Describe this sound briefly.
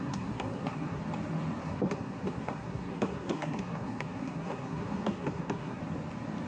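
A steady mechanical hum and hiss with a faint steady tone, under scattered light clinks and taps of a utensil against a stainless steel bowl.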